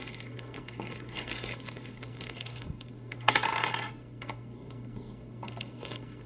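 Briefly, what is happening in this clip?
Paper label being picked and peeled off a wax crayon: scattered small clicks and crinkles.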